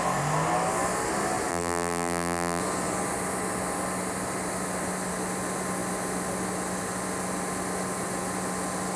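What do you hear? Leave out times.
Greenworks 2300 PSI electric pressure washer's motor spinning up.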